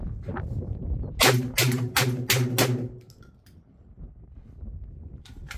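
Tokarev TT12 12-gauge semi-automatic shotgun firing a rapid string of about five shots in roughly a second and a half, starting just under one and a half seconds in. It is cycling a mixed load of birdshot, slugs and buckshot without a hiccup.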